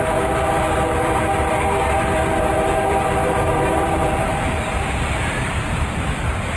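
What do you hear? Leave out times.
Freight train rolling past with steady rumble and wheel clatter, while a diesel locomotive's multi-chime air horn sounds a long blast, a short one.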